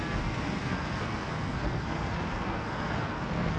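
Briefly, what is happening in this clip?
Motorcycle ridden at speed, with heavy wind rushing over the camera microphone.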